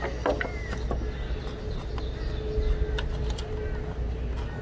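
Hands handling ignition coil packs on the engine: one sharp click about half a second in, then a few fainter clicks and knocks as a coil is lifted out and the next is worked on.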